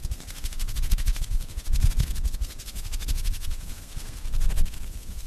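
Hand sounds close to a pair of ASMR microphones: a dense, crackly rustle, with soft low thumps as the hands move near the mics.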